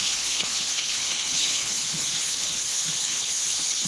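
Wild mushrooms sizzling steadily in vegetable oil in a frying pan over a campfire.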